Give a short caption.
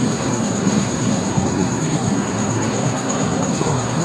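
An insect trilling steadily.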